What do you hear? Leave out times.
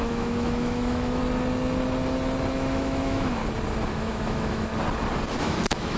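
Sportbike engine accelerating.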